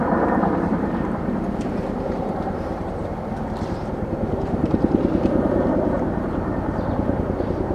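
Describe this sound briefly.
A motor running with a fast, even pulse.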